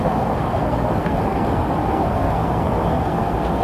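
Low steady outdoor background noise, then, near the end, one short sharp snap from an Olympic recurve bow as the archer releases the string.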